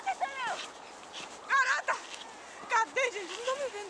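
A child's high-pitched squeals and cries without words, in several short bursts while tugging at something half-buried in snow.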